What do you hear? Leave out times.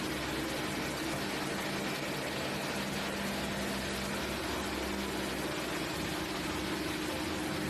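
Steady low hum over an even hiss of background noise, with no speech.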